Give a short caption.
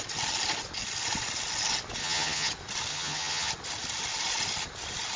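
A turning tool cutting into a spinning segmented wood blank on a wood lathe, throwing off shavings.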